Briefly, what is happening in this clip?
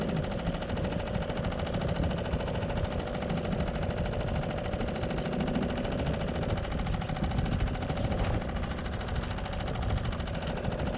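Wind buffeting the microphone, a continuous rumble with rapid crackle, over choppy river water, with a faint steady hum underneath.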